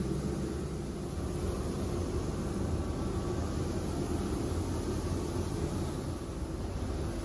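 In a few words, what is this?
spray booth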